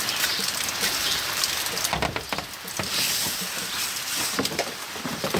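Steady rain hiss, with scattered rustling and knocking of cardboard and cans being rummaged through in a wheelie recycling bin, loudest about two and a half seconds in and again near the end.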